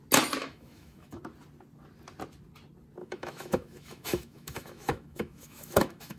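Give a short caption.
Scattered metal clicks and knocks of a 5 mm hex key working loose the bolts on an engine's top cover, over a faint low hum.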